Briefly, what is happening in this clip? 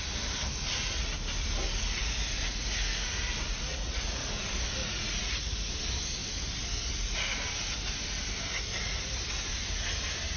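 Gravity-feed paint spray gun hissing steadily as compressed air atomises paint, with a low rumble underneath.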